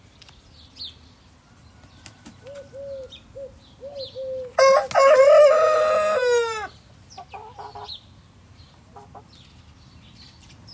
Soundscapes > Nature
Corfu - Cockrel in the Morning, Pigeons, Nature
Field-recording made in Corfu on an iPhone SE in the summer of 2025.